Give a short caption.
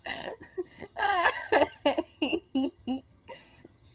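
People laughing: a run of quick laughs.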